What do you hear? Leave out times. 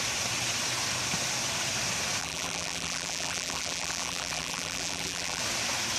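Small garden waterfall pouring into a koi pond: a steady, even rush of falling water.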